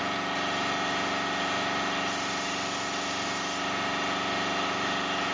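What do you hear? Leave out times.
Air-fed paint spray gun hissing in three passes, the trigger released between them, as it sprays etching primer onto a chrome grille. Underneath is a steady machine drone.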